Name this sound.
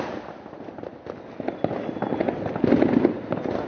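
fireworks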